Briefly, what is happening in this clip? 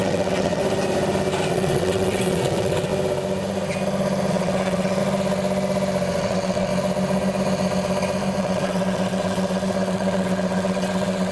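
John Deere 8530 tractor's six-cylinder diesel engine running steadily under load while pulling a five-shank subsoiler.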